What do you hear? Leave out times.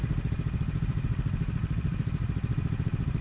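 Triumph motorcycle engine idling steadily at a standstill: a low, even engine note with no revving.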